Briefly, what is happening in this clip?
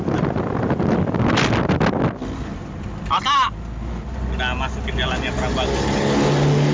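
Moving vehicle's engine with loud wind and road rush, heard from inside the cab while driving fast along a narrow road.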